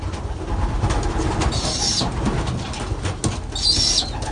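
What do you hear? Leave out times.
Racing pigeons cooing in a loft, a low murmur throughout.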